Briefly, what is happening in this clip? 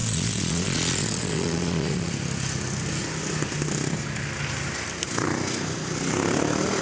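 Speedway motorcycle's single-cylinder engine lapping a shale track, its pitch rising and falling again and again as the throttle opens and closes.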